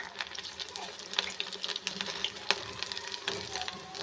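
Aloo tikkis shallow-frying in hot oil, sizzling with many small crackles, as a steel spatula turns them over one by one.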